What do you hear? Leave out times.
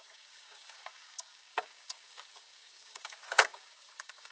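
Scattered light clicks and knocks from a reciprocating saw and the boat's panels being handled.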